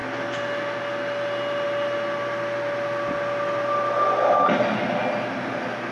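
Horror-trailer score played through computer speakers: a held high tone swells for about four seconds and ends in a sudden loud hit a little under four and a half seconds in, which then dies away.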